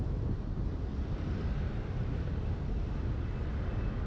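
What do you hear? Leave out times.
Car driving, with steady road and wind noise that sits mostly in the low end.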